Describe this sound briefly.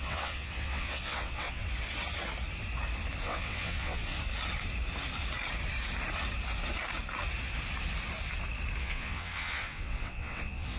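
Dry, ripe wheat stalks being cut by hand with a sickle.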